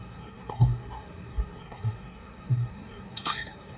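A few faint computer mouse clicks, the sharpest about three and a half seconds in, with a couple of soft low thumps over quiet room tone.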